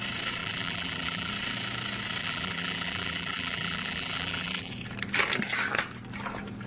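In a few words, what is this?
rattle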